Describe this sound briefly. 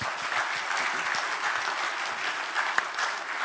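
Audience applauding.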